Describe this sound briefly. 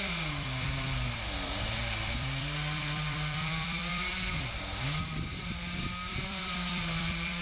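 Chainsaw cutting through a tree trunk during felling, its engine pitch rising and dipping again and again as it loads up in the cut.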